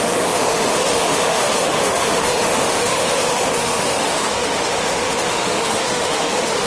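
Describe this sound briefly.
An F-15 Eagle's Pratt & Whitney F100 turbofan running at full power with afterburner lit.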